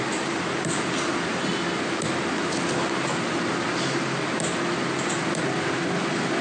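Computer mouse clicking: a handful of single sharp clicks, a second or two apart, over a faint steady hum.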